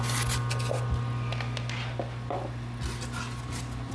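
Eggs being handled in an egg tray: a few light clicks and taps, the sharpest about two and a half seconds in, over a steady low hum.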